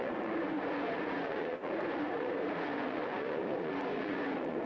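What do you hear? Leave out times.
Several dirt-track stock car engines racing at speed. Their pitch keeps rising and falling as one car after another comes through.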